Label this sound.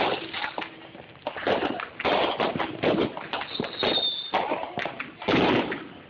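fireworks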